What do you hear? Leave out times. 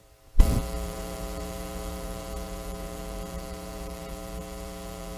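Steady electrical mains hum and buzz in the sound system.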